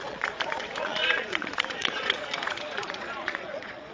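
Footballers' voices shouting and calling to each other on the pitch, with many short sharp knocks and clicks scattered through.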